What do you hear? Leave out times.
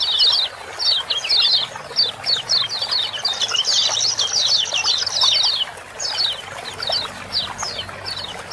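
Lemon-bellied white-eyes (kecial kuning) giving a busy chorus of rapid, overlapping 'ciak-ciak' chirps, short high notes that sweep downward, over a steady background of running water.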